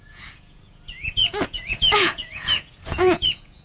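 Birds calling: short chirps and whistled calls that bend in pitch, in a busy cluster from about a second in and a shorter burst a little after three seconds.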